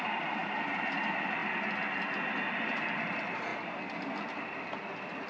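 Model diesel train rolling across the layout: a steady motor hum and wheel noise, with faint clicks of wheels over the rail joints, fading near the end as it moves away.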